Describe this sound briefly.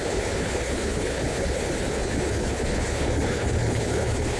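Fountain jets splashing.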